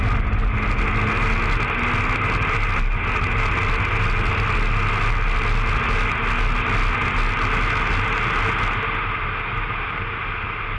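Honda Accord Type-R's H22A7 2.2-litre VTEC four-cylinder pulling the car at speed, heard through a camera mounted outside the car, with a heavy steady rumble of wind on the microphone. About nine seconds in it gets a little quieter and duller.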